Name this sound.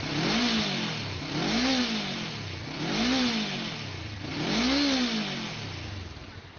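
motorcycle engine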